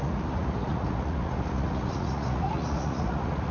standing on a high exposure to the river Neris. city's drone